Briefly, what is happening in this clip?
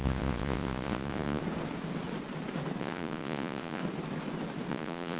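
Wind buffeting the microphone.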